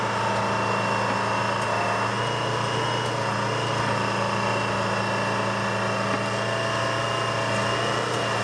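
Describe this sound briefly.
Diesel engine of an old crawler hydraulic excavator running steadily under light working load as the machine swings and moves its boom, with a steady high whine over the engine drone.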